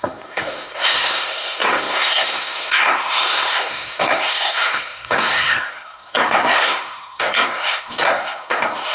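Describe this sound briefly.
Metal scraper blade scraping a hot flat-top griddle in repeated strokes, with seltzer water sizzling and steaming on the hot plate as it lifts burnt-on grease.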